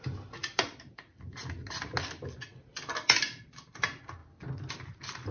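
Metal hand tools clicking and clinking irregularly as the exhaust bolts are worked loose on a Jiffy ice auger's two-stroke engine.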